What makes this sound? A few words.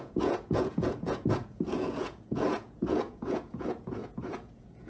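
palette knife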